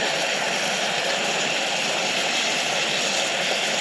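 Portable gas canister stove burning with a steady hiss under a pot, with a faint sizzle of butter and onions frying in it. A brief sharp sound at the very start.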